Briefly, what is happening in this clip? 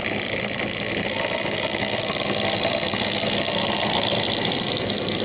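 HO-scale Bowser 4-8-2 model steam locomotive running on the track, its motor and gearing whirring and rattling.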